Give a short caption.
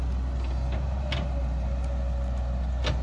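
Caterpillar 312 hydraulic excavator's diesel engine running steadily while digging and loading, with a faint steady whine over the low rumble. Sharp knocks come now and then, about seven in all.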